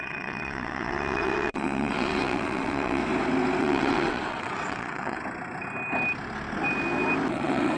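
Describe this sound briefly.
Manitou backhoe loader's diesel engine revving up and settling back again and again as it works the front bucket and shuttles back and forth. Its reversing alarm beeps in several short runs of evenly spaced high beeps while it backs up.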